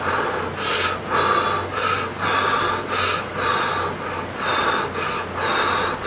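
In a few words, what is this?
noodle slurping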